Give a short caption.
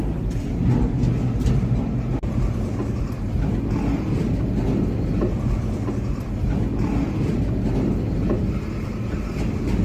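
Engine and running noise inside the cab of a small motor vehicle driving along a narrow-gauge railway track: a steady low drone that continues evenly throughout, with a few faint clicks.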